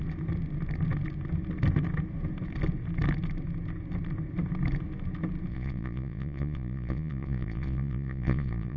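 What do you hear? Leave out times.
Toyota Hilux engine running steadily at low speed, heard inside the cabin, with scattered knocks and rattles as the vehicle works along a rough four-wheel-drive track.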